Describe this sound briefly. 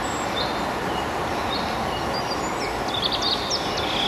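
Songbirds singing faintly over a steady hiss of open-air background noise.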